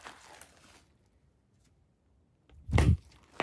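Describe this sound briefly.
Glossy slime being stretched, folded and pressed by hand, giving irregular sticky crackles and pops with short quiet pauses.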